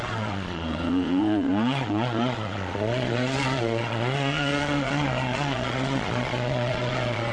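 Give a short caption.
Off-road dirt bike engine under hard riding, revving up and down again and again as the throttle is opened and closed.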